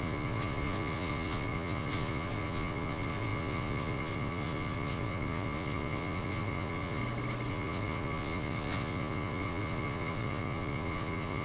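Steady low machine hum with a few faint steady higher tones over it, unchanging throughout.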